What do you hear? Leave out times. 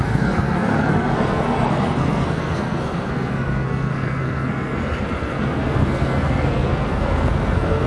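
Motor vehicle engines running steadily, a low hum that shifts up and down in pitch, over road traffic noise.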